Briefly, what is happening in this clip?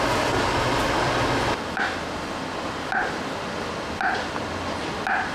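A steady hiss from the clay pot on the gas stove.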